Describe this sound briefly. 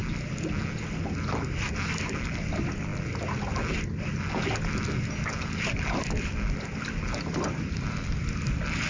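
Wind buffeting the microphone as a steady low rumble, with small waves lapping and slapping against the aluminum boat's hull in scattered little splashes.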